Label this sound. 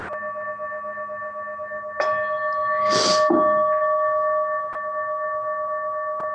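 bell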